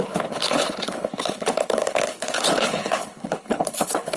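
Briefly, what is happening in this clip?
Toy packaging being opened by hand: plastic wrappers crinkling and tearing, dense and irregular, with a few brief pauses.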